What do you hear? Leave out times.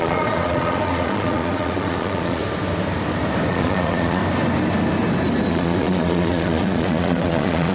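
Norfolk Southern GE AC44C6M diesel locomotive sounding its multi-chime air horn.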